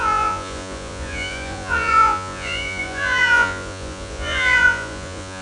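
Domestic cat meowing, several short calls in a row, each falling in pitch.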